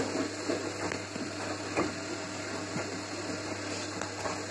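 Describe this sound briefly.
Gorenje WA 50050 front-loading washing machine turning its drum of laundry during a 95° cotton wash, a steady low motor hum with the swish of tumbling laundry and a few sharp clicks.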